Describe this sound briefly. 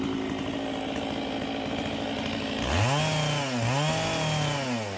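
Stihl 660 chainsaw's two-stroke engine idling steadily.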